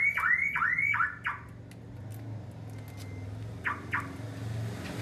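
The pickup's car alarm sounding a run of repeated rising whoops, about three a second, which stop about one and a half seconds in, followed later by two short alarm chirps. A low steady hum from the Isuzu D-Max 1.9 diesel engine on its stock exhaust comes in and grows louder near the end.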